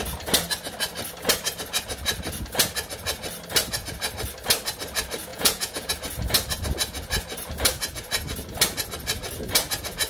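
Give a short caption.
1908 Madison 1 hp horizontal single-cylinder stationary engine running.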